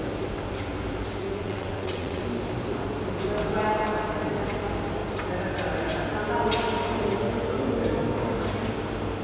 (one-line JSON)
{"title": "Berlin Klosterstr - quiet subway station", "date": "2009-12-06 22:15:00", "description": "sunday night quiet subway station. buzz and beeps of lamps and electric devices. people talking. steps.", "latitude": "52.52", "longitude": "13.41", "altitude": "39", "timezone": "Europe/Berlin"}